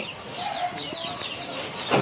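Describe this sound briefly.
Small birds chirping in many quick, short, falling chirps.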